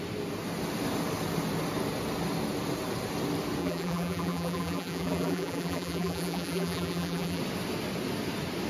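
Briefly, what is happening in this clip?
Lionel O-gauge toy trains running on three-rail track: a steady rumble and rattle of metal wheels on the rails with motor hum.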